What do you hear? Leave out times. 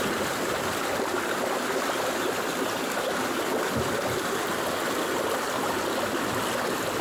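Shallow rocky stream running steadily, water rushing and trickling over and between stones.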